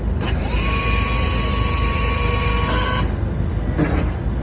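Excavator running with the steady rumble of its engine and hydraulics while it works an Iwafuji GFB-90S forestry head; about half a second in, a high hydraulic whine rises and then holds one steady pitch for about two and a half seconds before it stops.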